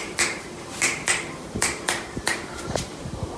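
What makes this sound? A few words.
click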